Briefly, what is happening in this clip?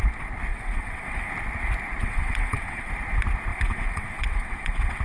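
Mountain bike rolling over a rough, broken gravel track: a steady low rumble of tyres and wind on the camera, with irregular sharp clicks and rattles as the bike jolts over bumps.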